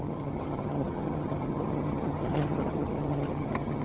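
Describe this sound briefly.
Steady road and engine noise of a moving car, picked up by a dashcam microphone inside the cabin.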